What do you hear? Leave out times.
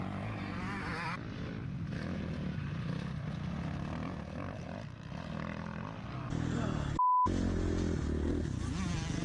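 Motocross bike engine revving up and down as the bike is ridden round a dirt track, heard close up from the bike itself. Four short, loud single-tone bleeps cut out the sound.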